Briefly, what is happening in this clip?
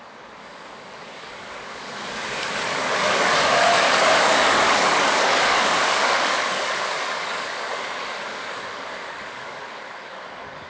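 A First TransPennine Express Class 185 diesel multiple unit passing.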